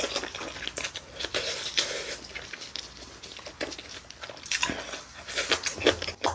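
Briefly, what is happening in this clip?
Close-miked eating sounds: a person biting and chewing tender pork off back-bones from gamja-tang (pork back-bone stew).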